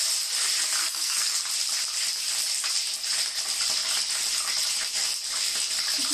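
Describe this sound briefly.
Chicken leg pieces frying in hot oil in a pan, giving a loud, steady sizzle that starts abruptly. The spattering is heavy because the chicken is still wet with water.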